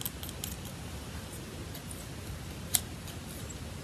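Scissors being worked: faint clicks and snips of the metal blades in the first moments, then one sharper click about three seconds in.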